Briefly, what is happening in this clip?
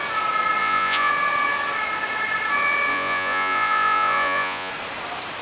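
Several two-tone fire-engine sirens of the German kind sounding at once, each switching between a high and a low note out of step with the others.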